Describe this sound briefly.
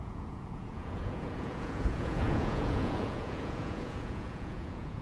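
Ocean surf on a beach: waves breaking and their foam hissing up the shore.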